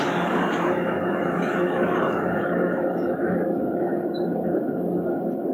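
MBTA commuter rail train's bilevel passenger coaches rolling past on the tracks: a steady rumble with a low hum, the higher rail noise thinning out over the second half as the last coach goes by.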